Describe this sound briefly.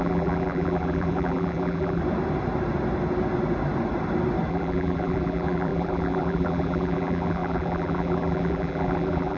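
Steady cabin noise inside a Boeing 737-800 under way: its CFM56 jet engines and the airflow give an even rush with a steady hum running through it.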